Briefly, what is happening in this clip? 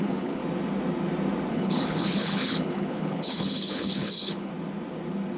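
Airbrush spraying paint in a string of short hissing bursts.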